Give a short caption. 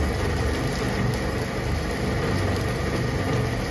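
Spaghetti and onion boiling in water in a frying pan on a stove burner: a steady low rumble. Light clicks come from tongs against the pan.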